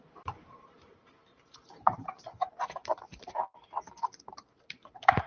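Trading cards and a foil card pack being handled: scattered light clicks and rustles, with louder crinkling near the end.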